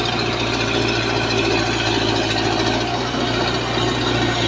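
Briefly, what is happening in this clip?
Heavy diesel engines of a dump truck stuck in mud and a Caterpillar excavator running steadily, with a constant low hum.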